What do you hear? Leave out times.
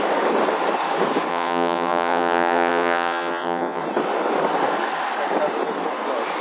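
Jet airliner's engines at takeoff power as it climbs away after lift-off: a steady rushing noise that swells and eases slowly.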